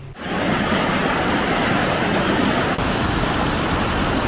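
Steady rush of a mountain stream cascading over rocks in white water, setting in about half a second in.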